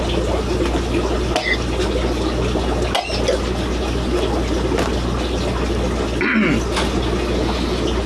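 Steady trickling and bubbling of water from a fish room's aquarium filters and aeration, over a low electrical hum. A couple of sharp clicks and a short sound from a person's voice come through it, the voice about two-thirds of the way in.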